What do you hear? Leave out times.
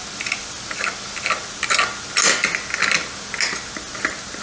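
Sanke keg spear-removal tool being unscrewed and backed off the keg neck by hand: irregular light metal clicks and ticks.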